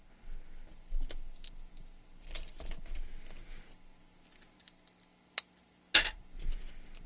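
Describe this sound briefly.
Plastic Lego pieces (white plates with bar and clip parts) clicking and clattering as they are handled, snapped together and picked out of a loose pile on a table.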